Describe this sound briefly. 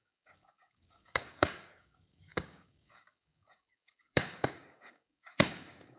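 Boxing gloves striking focus mitts.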